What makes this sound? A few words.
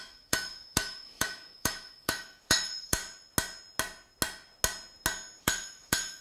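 hammer on anvil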